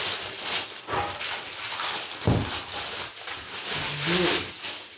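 Baking paper rustling and crinkling as it is pulled off a freshly baked loaf, with one sharp knock about halfway through.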